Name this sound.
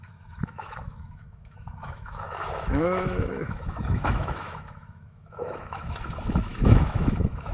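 wading water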